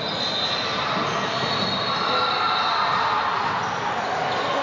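Youth basketball game in a large gym: a basketball bouncing on the hardwood court over a steady background of game and crowd noise.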